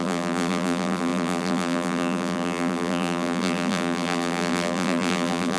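Pancake batter being stirred by hand in a plastic mixing bowl: a run of light, irregular clicks and scrapes over a steady low hum.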